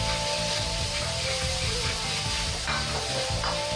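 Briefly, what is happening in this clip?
Ground pork sizzling and frying in a hot iron wok, with a metal ladle scraping and knocking against the wok as the meat is stirred and broken up.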